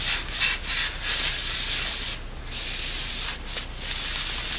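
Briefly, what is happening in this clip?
Cloth rag rubbing along a zebrawood walking stick, wiping on an oil finish in irregular swishing strokes with short pauses.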